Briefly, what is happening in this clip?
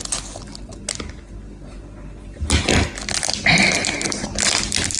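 Small plastic wrapper of a blind-bag toy crinkling and tearing as it is worked open by hand.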